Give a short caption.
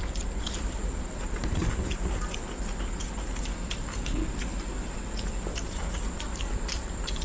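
Two people chewing and biting fried samosas close to a table microphone: soft, irregular crunching and mouth clicks, with a steady faint high whine behind them.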